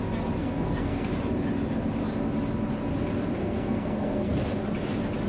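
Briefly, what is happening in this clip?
Scania K230UB bus's DC9 diesel engine and ZF Ecomat automatic gearbox running steadily at cruising speed, heard inside the passenger cabin together with steady road and tyre noise.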